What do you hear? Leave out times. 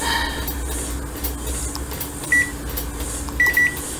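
Konica Minolta bizhub C353 copier's touch panel giving short high beeps as its screen buttons are pressed, about ten beeps, some in quick pairs, over a low steady hum.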